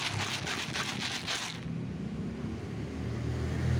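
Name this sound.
cat food container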